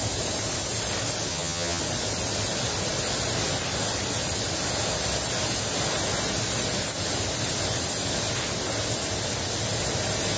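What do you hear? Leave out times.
Steady hiss of a paint spray gun's compressed air, spraying clear coat onto a car bumper at about 1.7 bar in full, unbroken passes.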